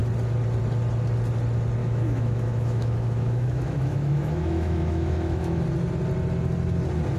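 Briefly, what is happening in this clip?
Vehicle engine and road noise heard from inside while riding. The steady engine hum shifts up and down in pitch a few times.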